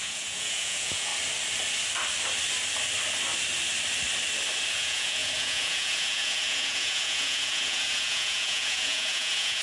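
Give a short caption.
Cauliflower and potato pieces frying in hot oil in a brass kadai.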